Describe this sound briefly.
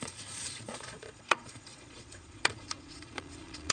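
Hands fitting plastic clips and the rubber steering column seal under a car's dash: rustling and handling noise with a few sharp clicks.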